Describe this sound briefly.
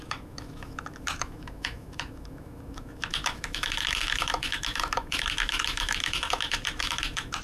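Touch-typing on a custom Alice-layout mechanical keyboard (BMEK Alice x HHKB) with lubed Holy Panda tactile switches on an aluminium plate and GMK ABS keycaps.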